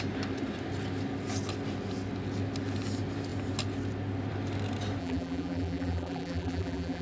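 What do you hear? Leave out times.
Hand-held clothing tag gun being worked and handled: scattered sharp plastic clicks and snaps at irregular intervals, over a steady low hum.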